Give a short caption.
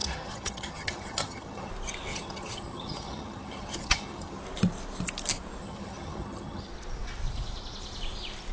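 A kitchen knife scraping and cutting through a large whole salmon on wooden cutting boards, with irregular sharp clicks and knocks as the blade strikes the board.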